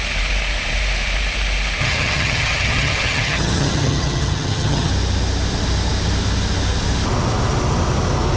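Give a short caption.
Ka-52 attack helicopter in flight, its coaxial rotors and turbine engines heard as a steady loud rushing drone with a deep low rumble. The sound changes abruptly several times, as recordings from outside and on board are cut together.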